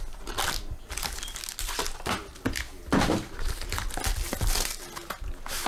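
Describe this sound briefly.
Foil trading card pack wrappers and box packaging being handled, crinkled and torn open: a run of irregular crackles and short rips.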